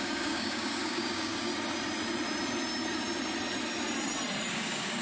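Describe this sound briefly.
Bell 206 JetRanger's turbine engine spooling up.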